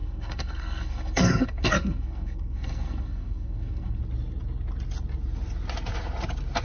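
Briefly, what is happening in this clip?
Steady low hum of a car running, heard inside the cabin.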